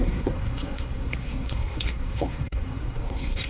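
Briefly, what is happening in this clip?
Fly-tying handling noise at the vise.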